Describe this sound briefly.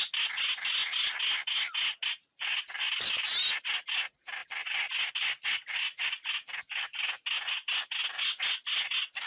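Red-whiskered bulbuls giving fighting calls: a loud, dense, rapid chatter of harsh notes, with a few louder, shriller bursts.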